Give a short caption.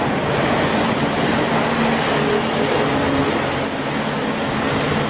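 KiHa 47 diesel railcar pulling out of a station.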